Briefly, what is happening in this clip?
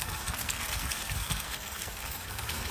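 A Lexus ES on snow chains driving through liquid mud and slush: the engine's low running hum, with the chained wheels churning and splashing through water and mud.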